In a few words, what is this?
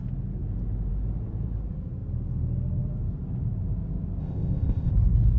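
car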